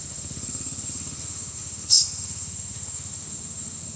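A small engine idling steadily, a low, evenly pulsing rumble, under a thin steady high-pitched whine. A short, sharp high squeak, the loudest sound here, comes about two seconds in.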